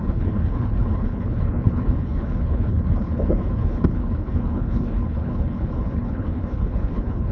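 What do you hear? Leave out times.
Car cruising on a highway, heard from inside the cabin: steady tyre and road rumble with engine noise.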